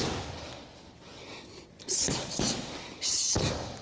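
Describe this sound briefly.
Gloved punches and a shin kick smacking Muay Thai pads in a repeating hook, cross, switch-kick combination. Each set is two quick smacks.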